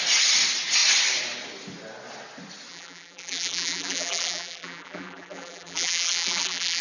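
Shakujo, the monk's staff with metal rings on its head, swung through a form: its rings rattle and the staff swishes in repeated bursts, the loudest about five and a half seconds in.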